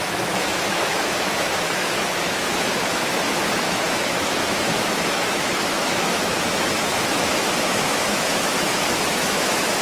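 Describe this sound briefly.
Water from a spring rushing over rocks and small ledges in white rapids, a steady, even rush of flowing water.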